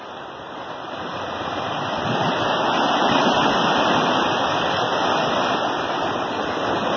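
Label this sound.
sea waves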